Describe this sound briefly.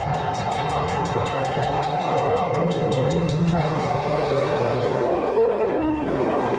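Fast diesel passenger trains passing at speed, sounding their multi-chime air horns in several blasts. The horn chords drop in pitch as the trains go by. Between the blasts comes the rush and wheel clatter of the passing cars.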